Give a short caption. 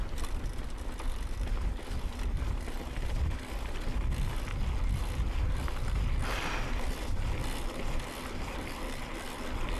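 Wind noise on the microphone of a mountain bike in motion, with rattling and knocks from the bike rolling over rough trail.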